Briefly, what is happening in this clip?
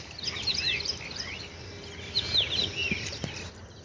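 Small birds chirping.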